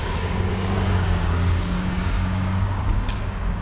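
A steady low mechanical hum over a general outdoor background hiss, with one short click about three seconds in.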